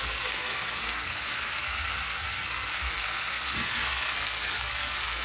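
Mixed vegetables frying in a frying pan on an electric coil stove: a steady sizzle, with a low rumble underneath.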